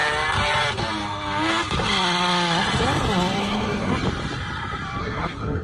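Drift car sliding sideways with its rear tyres spinning and smoking: the engine revs fall and climb again several times as the throttle is worked, over the hiss and squeal of the tyres. The sound fades in the second half as the car moves away.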